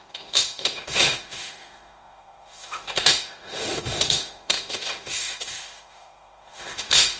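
Cardstock being cut and scored for a box: clusters of short scraping strokes and sharp clicks with pauses between them, the sharpest click about three-quarters of the way through.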